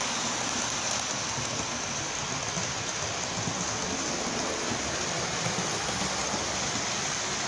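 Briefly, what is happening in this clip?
HO-scale model trains running on a layout.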